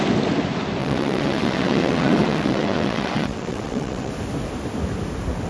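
Sea water washing over lava rocks and a dog splashing into the shallows, with wind noise on the microphone. A little over halfway through it cuts to a quieter wash of water around the swimming dog.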